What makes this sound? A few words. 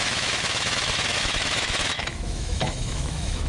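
impact wrench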